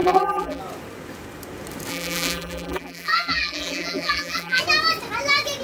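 Voices: a short spoken phrase at the start, then, after a brief hiss, a child's high-pitched voice talking for the last three seconds.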